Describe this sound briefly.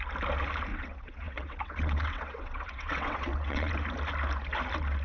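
Wind buffeting the microphone and water rushing past a stand-up paddleboard riding breaking waves, a steady loud rush with a deep rumble.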